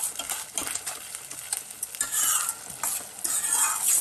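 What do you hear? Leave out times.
A metal spoon stirring sugared vermicelli in a stainless steel kadai, clinking and scraping against the pan many times over the sizzle of the cooking mixture.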